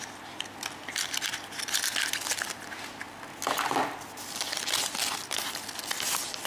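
A small plastic wrapper crinkling and crackling as it is handled and turned over, in irregular clusters of crackles.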